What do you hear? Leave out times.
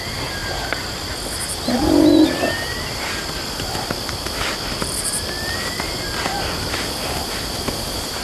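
Savanna ambience of a steady insect drone.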